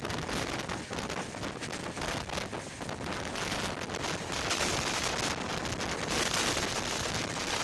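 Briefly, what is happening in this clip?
Heavy wind buffeting the microphone held out of a moving passenger train's window, over the train's steady running noise on the track.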